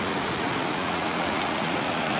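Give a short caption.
River water rushing in rapids over broken concrete slabs and rocks, a steady, even wash of noise.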